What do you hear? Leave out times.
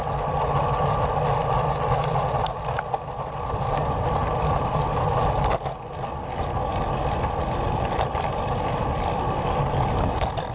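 Wheels rolling steadily over a paved path.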